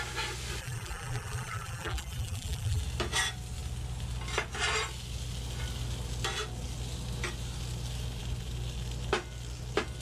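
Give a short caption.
Ground-turkey patties and diced potatoes sizzling on a Blackstone steel flat-top griddle. Metal spatulas scrape and tap on the griddle surface at intervals as the patties are flipped and the potatoes turned, over a steady low hum.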